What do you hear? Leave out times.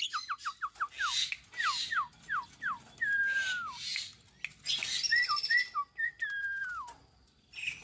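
Hybrid myna (Nias hill myna crossed with Asian pied starling) singing: fast runs of down-slurred whistles, rapid strings of repeated chirps and sharp clicks.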